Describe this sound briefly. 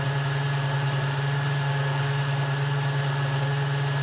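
Countertop blender motor running at a steady pitch, blending a creamy liquid rice punch mixture.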